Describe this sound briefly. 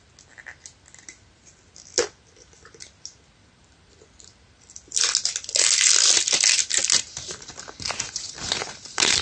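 Scattered clicks and crinkles of a small toy's packaging being handled.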